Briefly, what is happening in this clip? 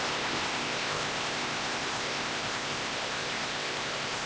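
Steady, loud hiss of static over the whole stretch, even and unchanging, with no other sound heard through it.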